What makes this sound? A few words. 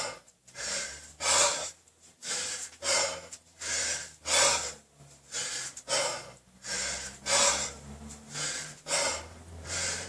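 breathing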